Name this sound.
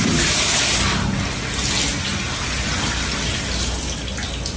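shower head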